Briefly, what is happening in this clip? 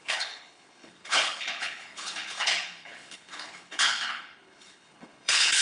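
Metal hand-tool work on an old steel bicycle: a screwdriver clicking and scraping on the rusty chain-guard screws.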